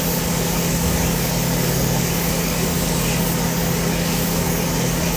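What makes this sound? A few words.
machine hum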